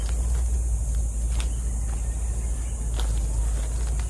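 Steady high-pitched insect chorus (crickets or cicadas) over a low, steady rumble, with a few soft crunches of footsteps on dry leaf litter as a person turns in place.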